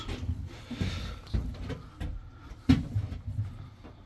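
Clicks and knocks of an extension cord's plug being pushed into a flip-covered power inlet and handled, with a sharper knock about three seconds in.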